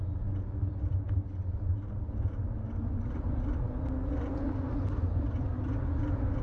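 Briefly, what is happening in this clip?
WALLKE X3 Pro eBike riding on a paved trail.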